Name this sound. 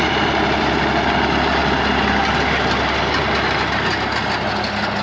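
tractor engine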